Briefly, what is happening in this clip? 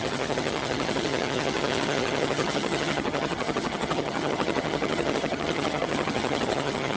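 Small helicopter running on the ground.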